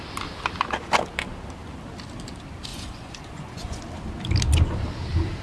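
Handling noise from fishing line and an octopus lure being worked close to the camera: a quick cluster of sharp clicks and light knocks about half a second in, a few more scattered clicks, then a low muffled rumble near the end.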